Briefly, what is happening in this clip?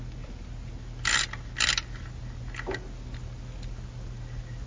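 A 3/8-inch socket ratchet worked on the rear differential's fill plug: a few metal clicks.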